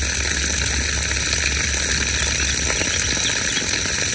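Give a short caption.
Steady summer outdoor ambience: insects droning in an even, high hum over a soft hiss.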